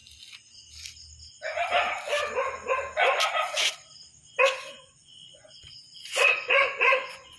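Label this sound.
dog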